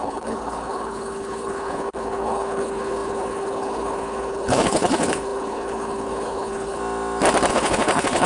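Central Pneumatic Earthquake 1/2-inch air impact wrench hammering in two bursts, a short one about halfway through and a longer one near the end, run on its power setting two with the socket held back by a gloved hand. A steady hum lies under it.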